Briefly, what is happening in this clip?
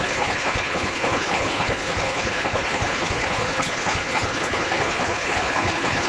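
Forge blower running steadily, forcing air through the fire, with the steady rush of the flame over it.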